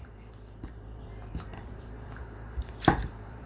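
Chef's knife cutting small yellow potatoes on a wooden cutting board: a few light taps, then one sharp knock of the blade hitting the board about three seconds in.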